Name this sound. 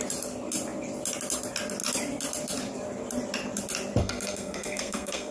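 stirring rod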